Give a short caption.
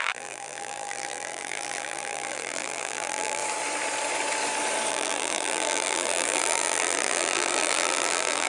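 HO-scale model freight cars rolling on sectional plastic-roadbed track: a steady rattling rush of small metal wheels on rail that grows louder as the cars come closer.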